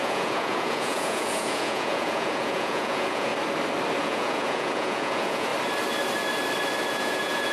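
A crown rack cutter on a CNC machine's spindle milling the teeth of a spiral bevel pinion, a loud, steady cutting noise. About five and a half seconds in, a thin high whine joins it.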